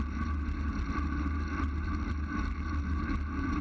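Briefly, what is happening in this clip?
Wind rushing over a moving camera's microphone on a fast road-bike descent: a loud, unbroken rumble with a steady hum above it.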